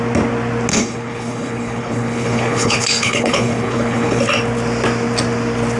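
Steel punch and hand tools clinking against the steel Mosin–Nagant bolt and the bench as they are handled: two sharp metallic clicks about half a second and half a second in, then a quick run of small clinks around two and a half seconds in and a few more near five. A steady low electrical hum runs underneath.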